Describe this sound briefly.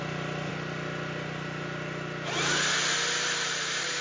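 Electric drill boring holes through a downhill ski.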